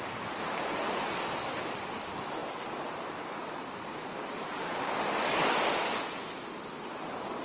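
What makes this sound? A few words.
ocean waves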